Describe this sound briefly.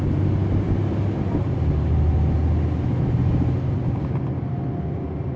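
Inside a 2009 NABI 416.15 transit bus: its Caterpillar C13 ACERT diesel runs steadily.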